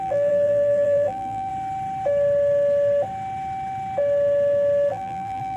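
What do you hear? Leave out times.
Railway level-crossing warning alarm sounding to close the crossing for a train about to pass.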